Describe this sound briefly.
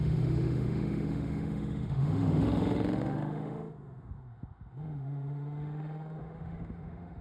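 Classic American cars' engines pulling away one after another: the first runs steadily at low pitch.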